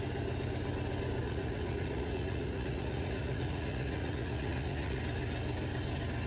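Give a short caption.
Ford 302 small-block V8 running at a steady idle, exhausting through a Detroit Diesel 12.7 L semi-truck turbocharger on a homemade hot side, with even low firing pulses.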